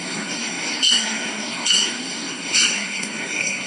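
A bird chirping three times, short pitched calls a little under a second apart, over faint background hiss.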